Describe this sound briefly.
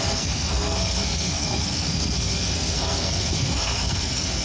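D51 steam locomotive standing with steam hissing steadily, over a low rumble.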